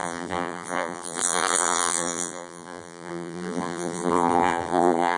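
Two dogs, a big one and a small puppy, play-fighting: a loud scuffle about one and a half seconds in, then wavering play-growls and whines in the second half.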